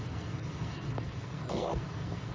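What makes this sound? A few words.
embroidery thread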